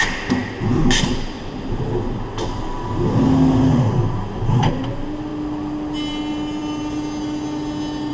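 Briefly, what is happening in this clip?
HOMAG Venture 20 CNC machining center at work: a few short sharp noises.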